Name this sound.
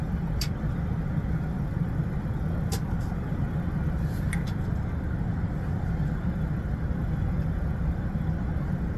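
room noise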